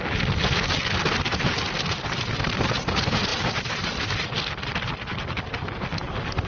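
Wind rushing and crackling over the microphone of a moving Honda motorcycle, a dense steady hiss with the bike's engine under it. The hiss thins a little in the last couple of seconds as the bike slows into a tunnel.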